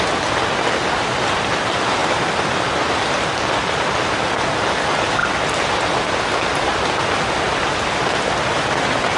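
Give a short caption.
Light rain falling steadily: an even hiss of rain with scattered small drop ticks.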